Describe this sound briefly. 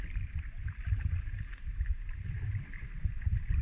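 Wind buffeting the microphone of a camera held out from a kayak, a low uneven rumble, over a fainter steady hiss.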